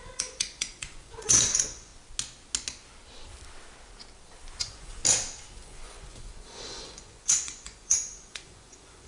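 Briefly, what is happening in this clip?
Casino chips clicking together as they are picked up, stacked and set down on a craps layout: scattered light clicks, with a few sharper clacks.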